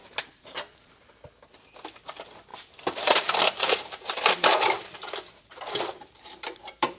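Screwdriver scraping and prying at the rusted-through steel shell of a muffler, with short metallic scrapes and clicks that are busiest in the middle. The rotted-out muffler is what causes the vehicle's noise.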